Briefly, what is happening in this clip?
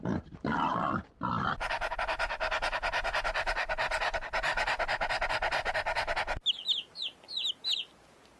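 A series of different animal sounds, one after another.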